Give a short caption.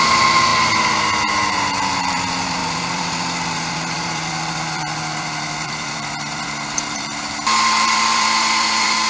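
Ultralight aircraft's engine running.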